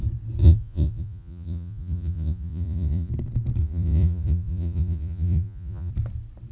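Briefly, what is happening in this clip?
Bare fingertips and nails scratching and rubbing on the metal grille of a Blue Yeti condenser microphone. This gives a steady, muffled low rumble with scattered light taps and scratches.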